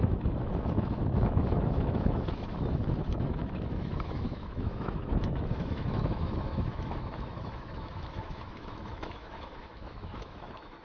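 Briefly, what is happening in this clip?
Wind buffeting the microphone of a camera on a moving mountain bike, mixed with the rattle and clicks of the bike jolting over a rough dirt trail.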